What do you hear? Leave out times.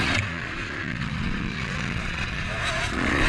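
Motocross dirt bike engines revving up and down over and over as they are ridden.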